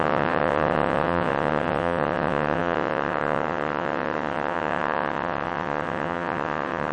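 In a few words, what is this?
freight train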